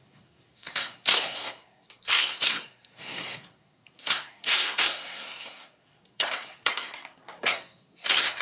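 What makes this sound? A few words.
cordless drill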